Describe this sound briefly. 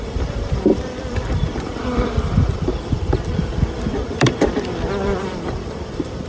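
Honey bees buzzing steadily around an open hive.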